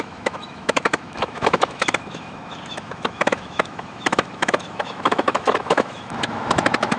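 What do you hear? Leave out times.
Mallet striking a wooden stick to tap a vinyl Trim-A-Slab expansion joint strip down into the gap between a house wall and brick pavers.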